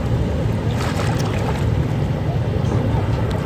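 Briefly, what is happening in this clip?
Steady low rumble of wind on the microphone out on open water.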